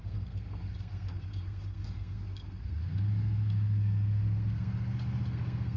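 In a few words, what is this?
truck engine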